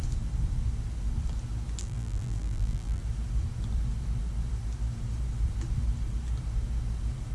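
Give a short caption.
A steady low rumble, with scattered crinkles and clicks of split plastic wire loom being worked onto a wiring harness by hand.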